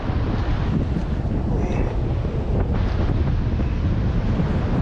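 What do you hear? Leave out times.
Surf breaking and washing up the beach, with wind buffeting the microphone.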